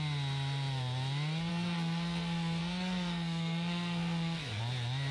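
A Stihl MS 291 two-stroke chainsaw on an Alaskan chainsaw mill runs at high revs under load, ripping a log lengthwise into boards. The engine note sags about half a second in and recovers. Near the end it rises and falls over and over as the load on the chain changes.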